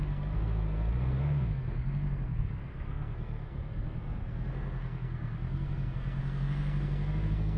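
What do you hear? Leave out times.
Land Rover Discovery 1's engine working off-road, its revs rising and falling again and again over rough ground, heard close from on the bonnet.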